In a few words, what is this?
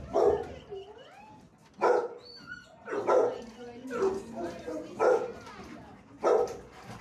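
dog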